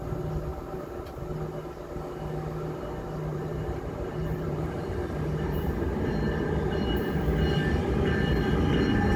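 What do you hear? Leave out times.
NJ Transit train of Comet IV coaches pulling into the station.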